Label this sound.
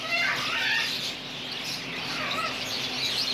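parrots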